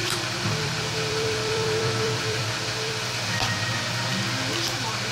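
Near-quiet room with a low hum and a few faint, sharp clicks of trading cards being handled. The sharpest click comes a little before three and a half seconds in.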